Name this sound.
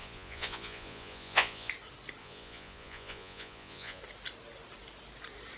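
snack packet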